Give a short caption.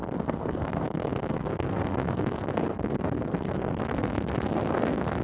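Maule M7-260 amphibian's six-cylinder piston engine and propeller running while taxiing, heard through wind buffeting on an outside-mounted microphone.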